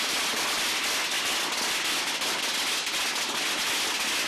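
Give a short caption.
Several long strings of Chinese firecrackers hung on a rack going off at once: a very loud, dense, unbroken rattle of cracks with no pause.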